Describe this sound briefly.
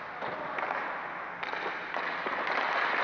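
Ice hockey play: skate blades scraping the ice as a steady hiss, with a dozen sharp clacks of sticks and puck.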